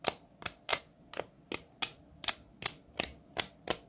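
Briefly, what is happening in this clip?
Akko Lavender Purple mechanical keyboard switches snapping one by one into a 3D printed silk PLA switch plate.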